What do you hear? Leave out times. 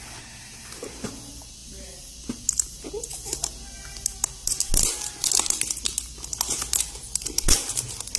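Cardboard product boxes and their wrapping being handled and opened by hand: a few sharp snaps and clicks.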